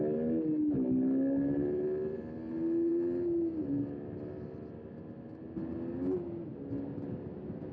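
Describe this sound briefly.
KTM RC 200's 200 cc single-cylinder engine accelerating hard from low speed.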